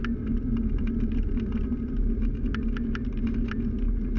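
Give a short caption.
Scooter's motor running steadily while riding at cruising speed, with wind and road rumble and many light rattling clicks throughout.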